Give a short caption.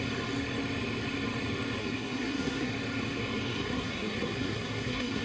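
Butane torch flame hissing steadily over a constant low mechanical hum.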